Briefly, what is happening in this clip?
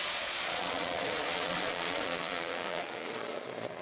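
Drag race cars, a red Corvette among them, launching and accelerating hard down the strip, engines at full throttle with the pitch climbing and dropping as they shift.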